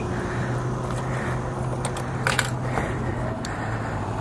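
Motorcycle engine idling steadily, with a few sharp clicks over it, the clearest about two and a half seconds in.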